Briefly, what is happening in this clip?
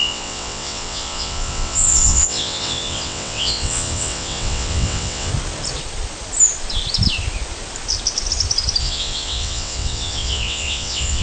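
Small birds chirping and trilling in woodland, many short calls scattered throughout.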